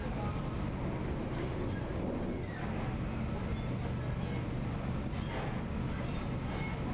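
An MTR K-Train electric multiple unit running at speed, heard inside the passenger car: a steady, loud low rumble of wheels on rail, with brief high-pitched squeals here and there.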